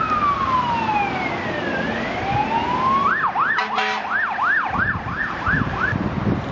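Fire engine siren sounding a slow wail that falls and then rises. A little over two and a half seconds in it switches to a fast yelp of nearly three sweeps a second, with a short horn blast about three and a half seconds in. The siren stops a little after five and a half seconds in, leaving engine and tyre noise on the wet road.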